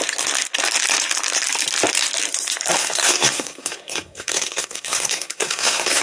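Crinkly plastic snack wrapper being handled and pulled open by hand: a continuous irregular crackling and rustling, with a sharper crackle about halfway through.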